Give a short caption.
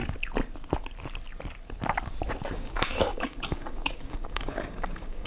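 Close-miked eating of firm green jelly: repeated bites and chewing, heard as a steady run of irregular short mouth clicks and smacks.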